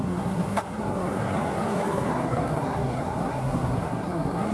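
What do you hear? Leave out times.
High-decker coach bus driving through a tight bend and passing close by, its diesel engine running steadily, with motorcycle and road traffic noise.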